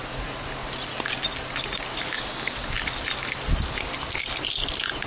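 Small clicks and scrapes of steel long-nose pliers working a deeply set hook and lure out of a pike's mouth. There is a soft thump about two-thirds of the way through, then a quick run of clicks.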